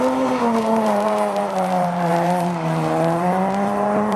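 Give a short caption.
Drift car engine revving hard, its pitch sweeping up and down again and again as the throttle is worked through the slides, with tyres screeching.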